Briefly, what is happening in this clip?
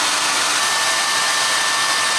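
Handheld hair dryer running steadily on high, a constant rush of blown air with a thin steady whine on top.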